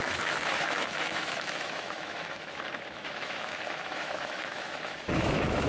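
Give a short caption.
Bicycle tyres rolling over a wet, icy surface with a hiss and faint crackle.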